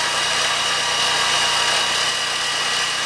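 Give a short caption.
Lucas Mill portable sawmill's engine running steadily as the mill saws a large slab from a log.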